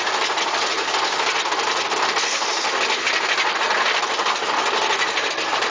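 Mine-train roller coaster cars running along the track: a steady rumble and rattle mixed with rushing air on an open car.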